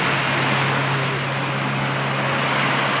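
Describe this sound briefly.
Small waves breaking and washing up a sandy beach, a steady hiss of surf, over a steady low drone.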